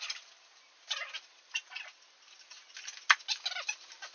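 Metal tools and parts clinking and rattling as they are handled, in short irregular clusters, with one sharp click, the loudest, a little over three seconds in.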